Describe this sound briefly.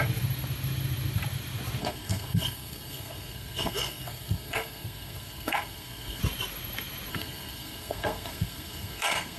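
Small scattered clicks and taps of machine screws and a small wrench being fitted against the expansion panel on the back of a hardware sequencer, as the panel is screwed in place.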